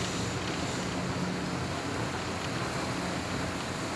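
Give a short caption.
Commuter train running and slowing into a station, heard from inside the passenger car.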